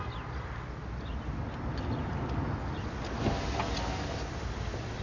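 Car horn beeping twice in quick succession, two short toots. Then a low, steady car and traffic noise.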